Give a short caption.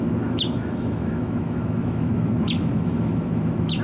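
Female boat-tailed grackle singing.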